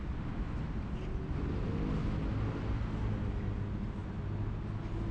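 Steady rumble of road traffic with an engine hum, and a vehicle passing about one and a half seconds in.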